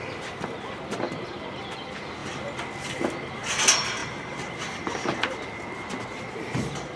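Scattered light knocks and clanks of a metal lattice tower section being walked upright by hand, with one louder clattering scrape about halfway through.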